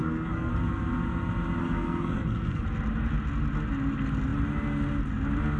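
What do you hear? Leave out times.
A racing hatchback's engine at racing speed, heard from inside the cabin.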